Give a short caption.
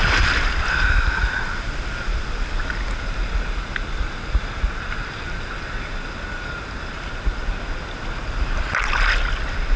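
Small ocean waves sloshing and lapping against a camera held at the water surface, muffled by its housing. Three louder splashes break over it.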